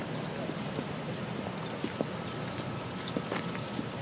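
Footsteps of a group of people walking on a concrete sidewalk: an irregular run of shoe scuffs and light clicks.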